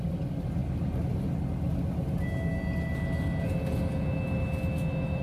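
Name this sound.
bus engine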